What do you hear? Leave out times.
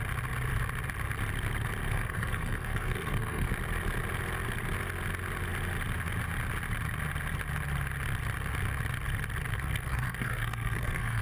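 Dual-sport motorcycle engine running at varying throttle, its note rising and falling several times, with a steady rush of wind and road noise over the bike-mounted camera microphone.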